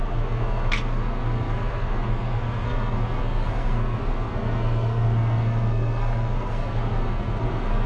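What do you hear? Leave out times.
John Deere 6140M tractor engine running steadily under load while pulling a field cultivator, heard from inside the cab, with a thin steady whine above the engine drone.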